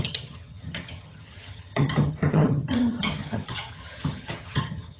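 Steel spoon and steel plate clinking as food is served: a handful of sharp clinks and knocks spread over a few seconds.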